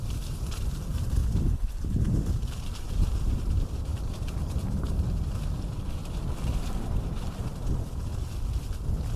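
Wind rushing over a helmet-mounted microphone and an electric scooter's tyres rumbling over a bumpy, leaf-covered dirt trail, with frequent small knocks and rattles from the ride.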